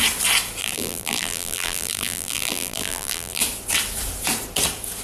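A metal spoon beating eggs and sugar in a plastic bowl, clicking and scraping against the bowl about three times a second.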